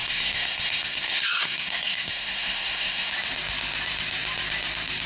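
Fotona LightWalker Er:YAG dental laser firing at a tooth: rapid, evenly spaced popping, more than ten pops a second, over a steady hiss of water spray and suction, as it ablates decay to prepare a baby molar for a composite filling.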